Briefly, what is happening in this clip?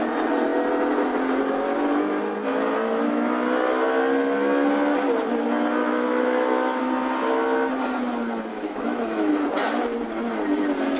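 Ferrari F430 GT3's V8 engine at racing speed, heard from inside the cockpit: its pitch climbs through the gears with a sharp drop at each upshift.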